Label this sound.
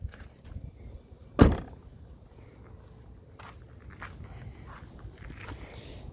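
car door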